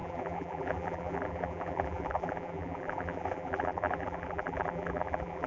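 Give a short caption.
Ford Ranger pickup with a 2.9 L Cologne V6 heard from inside the cab while driving: a steady low engine drone under road and tyre noise, with scattered small clicks and rattles.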